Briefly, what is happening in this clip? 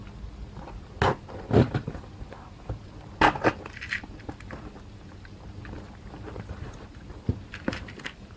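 Stapled cardboard packaging being torn open and handled by hand: scattered crackles, tears and rustles of card.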